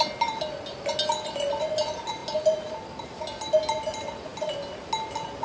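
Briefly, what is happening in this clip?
Sheep bells clanking and ringing steadily.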